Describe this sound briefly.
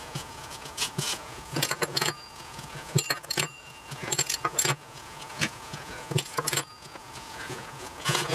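Light clicks and taps of raw dough squares and fingers against a dark baking pan as cut pieces are set out on it one after another. The taps are irregular, about a dozen, some in quick clusters, over a faint steady hum.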